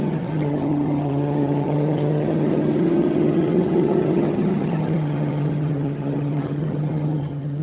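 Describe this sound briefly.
Mazda MX-5 ND1 four-cylinder engine, heard from inside the cabin while it is driven hard on track. The engine note climbs steadily under acceleration and drops sharply several times, over a steady hiss of road noise.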